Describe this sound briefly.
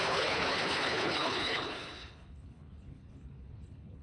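McDonnell Douglas DC-10 trijet's engines at takeoff power, loud, with pitches sliding downward.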